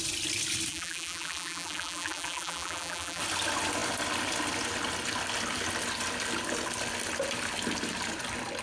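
Hot bone broth pouring from a slow-cooker crock through a mesh strainer into a pot, a steady stream of liquid that starts suddenly and eases slightly near the end.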